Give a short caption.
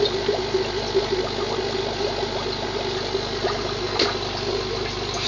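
Aquarium water trickling and splashing steadily.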